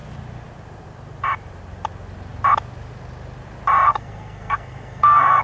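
1200-baud AFSK packet radio tones heard from a handheld radio: several short data bursts about a second apart, the longest near the end. They are the packet exchange as the Winlink client connects to an RMS gateway.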